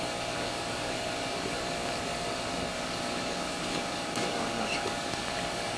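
Steady hiss with an even electrical hum, unchanging throughout, and a faint tick about four seconds in.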